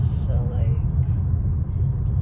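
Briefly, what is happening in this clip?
Car driving, its steady low road and engine rumble heard from inside the cabin.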